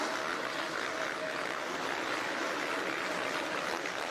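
Steady indoor supercross arena din: a crowd cheering mixed with dirt bike engines on the track, blending into an even wash of noise.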